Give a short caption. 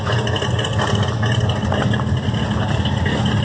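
1978 Chevrolet C10 pickup's engine idling steadily, heard through its plain open exhaust pipe.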